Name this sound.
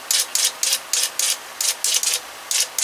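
fuel injector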